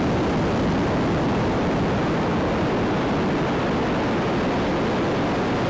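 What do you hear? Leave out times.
Loud, steady rushing noise of ocean surf mixed with wind buffeting the microphone.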